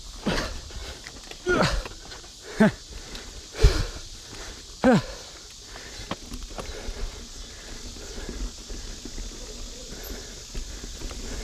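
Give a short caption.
Mountain bike riding down a dirt singletrack, heard from a camera on the bike or rider.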